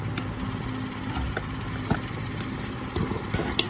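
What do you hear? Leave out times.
Scattered small clicks and taps of wires and a plastic terminal block being handled as the wires are worked into the block, over a steady low hum.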